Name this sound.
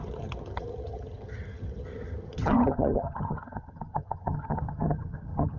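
water splash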